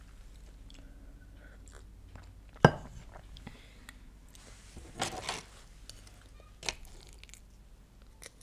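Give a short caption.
Crunchy corn tortilla chips being bitten and chewed.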